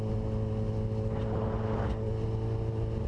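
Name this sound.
motorcycle engine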